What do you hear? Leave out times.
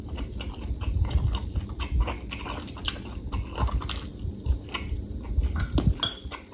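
Close-up chewing and biting as a man eats stir-fried instant pancit canton noodles and a hotdog: wet mouth sounds with scattered sharp clicks.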